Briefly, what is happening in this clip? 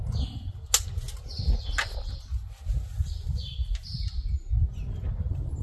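Small songbird chirping repeatedly.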